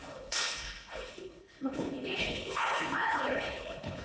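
A single sharp smack about half a second in, then a girl's loud voice calling out in drawn-out, pitched sounds.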